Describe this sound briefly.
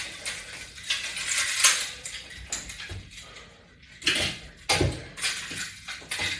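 Irregular knocks and clattering of gym gear being handled: a wooden exercise pole unhooked from its resistance-band attachments and carried off, with rattling clinks from the attachment hardware.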